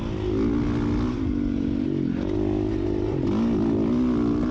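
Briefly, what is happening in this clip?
Dirt bike engine revving up and down continuously as it is ridden over rough, rocky trail. A couple of sharp knocks stand out: stones or the trail striking the bike.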